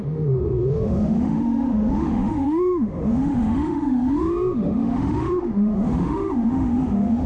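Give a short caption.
Armattan Rooster 6-inch FPV racing quadcopter's brushless motors and three-blade props whining, the pitch swooping up and down constantly with the throttle.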